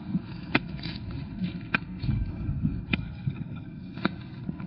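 Sharp, evenly paced taps of walking outdoors, about one every second, over a low rumble of wind on the microphone of an old tape recording.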